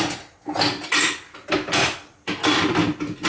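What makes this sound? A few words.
embroidery machine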